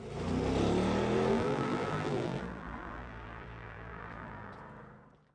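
Ford Mustang driving past under throttle: the engine note swells quickly, is loudest in the first two seconds, then drops and fades away shortly before the end.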